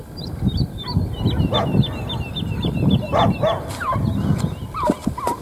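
Hare-hunting hound giving tongue on the trail: short yelping barks, several in a row in the second half.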